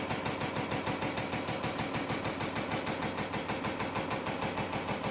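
Hydraulic rock breaker mounted on a Doosan excavator hammering rock in rapid, even blows.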